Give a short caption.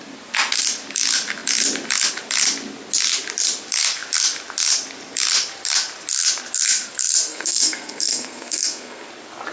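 Spinning fishing reel being worked by hand.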